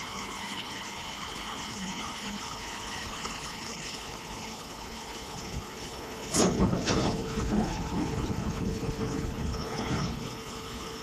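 Electric hydraulic straw baling-and-bagging press running with a steady hum. About six and a half seconds in it turns louder, with clattering and a stronger hum for about three seconds as a compressed bale is pushed out into the sack.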